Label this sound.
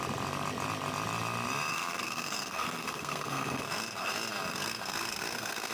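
model airplane engine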